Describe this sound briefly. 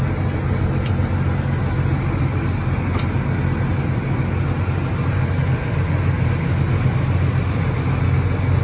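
Tractor engine running steadily, heard from inside its cab with a strong low hum.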